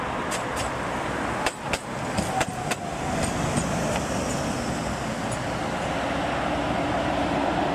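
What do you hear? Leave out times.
A tram running.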